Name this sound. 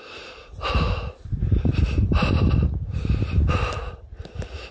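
breathing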